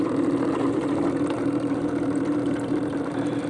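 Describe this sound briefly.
A small engine running steadily at idle, an even hum that does not change.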